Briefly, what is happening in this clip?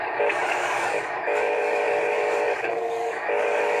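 Huina RC wheel loader's built-in sound module playing a simulated diesel engine note and beeping through its small speaker, starting and stopping in short blocks.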